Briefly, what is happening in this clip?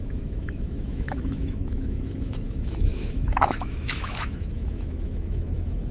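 Steady high-pitched chirring of crickets over a low outdoor rumble, with a few short sharp sounds.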